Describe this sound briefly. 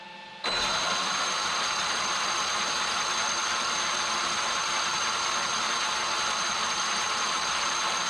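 Traxxas X-Maxx's electric motor driving the pinion, spur gear and cushdrive on the bench.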